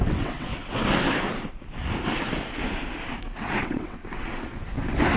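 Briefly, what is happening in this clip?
Wind rushing over an action camera's microphone while snowboarding, with the board sliding over snow.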